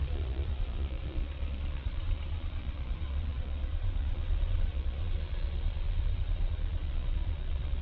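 A steady low rumble with a fluttering level and a hiss above it.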